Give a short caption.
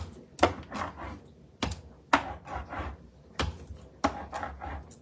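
Rubber brayer rolled back and forth over card stock on a craft mat, laying down purple ink.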